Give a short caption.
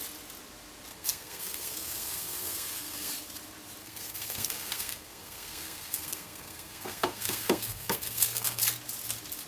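Crocheted plastic-bag yarn (plarn) crinkling and rustling as hands handle and open a small purse: an irregular run of soft crackles and clicks.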